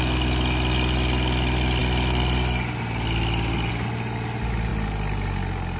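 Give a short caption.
Massey Ferguson 1035 tractor's three-cylinder diesel engine running slowly and steadily while pulling a loaded trolley.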